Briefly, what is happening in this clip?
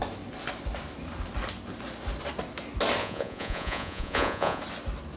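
Small cardboard box being handled and opened by hand.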